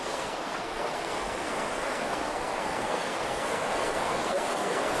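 Ocean surf breaking and washing up a sandy beach: a steady rush of waves and foam that grows slightly louder toward the end.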